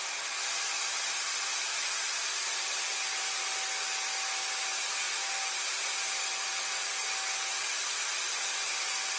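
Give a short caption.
Portable jobsite table saw running steadily with a high motor whine as a wooden cabinet door frame is fed over the blade to widen its groove.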